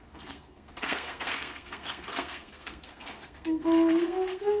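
Plastic bag crinkling and rustling as curry powder is handled and poured into a plastic jar, then a low voice humming a few notes that step upward in pitch near the end.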